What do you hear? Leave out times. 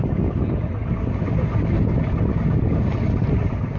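A boat's motor running steadily, with wind buffeting the microphone.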